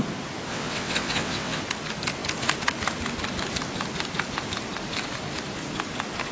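A single sharp click at the very start, then powdered sugar being sifted through a small sieve: a run of light, irregular ticks, several a second, from the sieve being tapped, stopping shortly before the end.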